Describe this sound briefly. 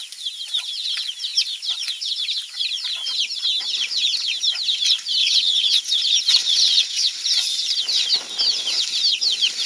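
Chicks peeping continuously, many short high falling peeps overlapping one another.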